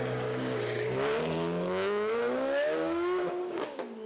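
Ferrari F430 V8 accelerating away. The revs climb steadily for about two seconds, then drop sharply with an upshift and a few exhaust crackles near the end, and the engine settles to a lower, steady note.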